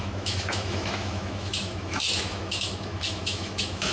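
An aluminium folding bike being lifted and handled, its parts giving a string of light clicks and rattles, one a little louder about halfway through, over a steady low hum.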